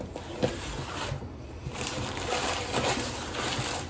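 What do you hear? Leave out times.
Newspaper packing rustling as a wrapped container is handled.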